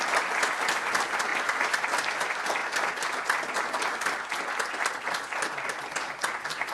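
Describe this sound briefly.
Audience applauding.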